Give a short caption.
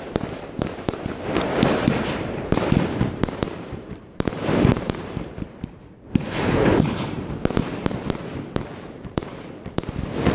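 Fireworks display.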